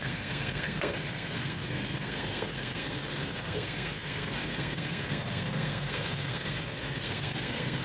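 Steady sizzling hiss of food cooking in a pan on a gas hob while it is stirred, with one light click about a second in.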